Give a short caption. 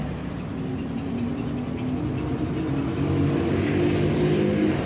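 Road traffic: motor vehicle engines running close by, loud and continuous, their engine note shifting as vehicles pass.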